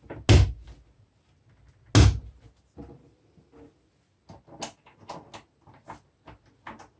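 Plastic cover caps snapped onto the arms of concealed cup hinges: two sharp clicks about a second and a half apart, then a run of faint light clicks and handling from about four and a half seconds in.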